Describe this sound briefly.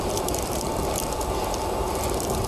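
CSX diesel freight locomotive approaching, a steady low rumble with faint engine tones and scattered sharp high ticks.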